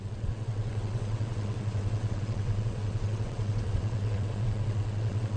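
Pickup truck engine idling steadily, a low hum.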